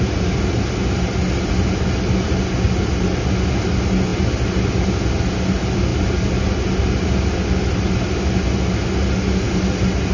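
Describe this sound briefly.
Ford Fiesta idling while standing still, heard inside the cabin: a steady low hum and rumble.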